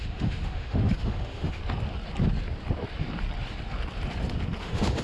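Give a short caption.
Wind buffeting the microphone of a mountain bike riding a dirt trail.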